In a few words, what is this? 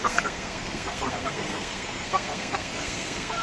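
chicken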